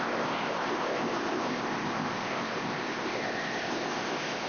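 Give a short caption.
Steady hiss of heavy road traffic on a wet road, tyres and engines blending together.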